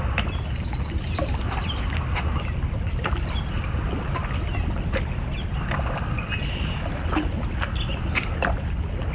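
Birds chirping and calling, with many short high notes and quick rising and falling whistles, over a steady low outdoor rumble.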